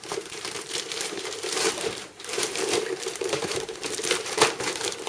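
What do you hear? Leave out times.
Clear plastic wrapping crinkling and rustling as hands pull it off a cardboard headset box, a dense crackle with a few sharper crackles.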